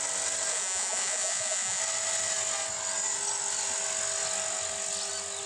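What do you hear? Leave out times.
Align T-Rex 450 electric RC helicopter in flight, its motor and rotor giving a steady high whine.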